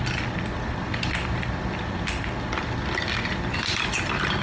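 Someone drinking soda from a plastic bottle: scattered small clicks and crinkles of the bottle and swallowing, with a sharper click about three and a half seconds in, over a faint low room hum.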